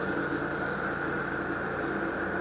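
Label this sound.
pressure washer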